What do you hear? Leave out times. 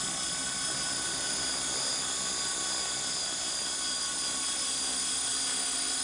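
450-size radio-controlled helicopter hovering.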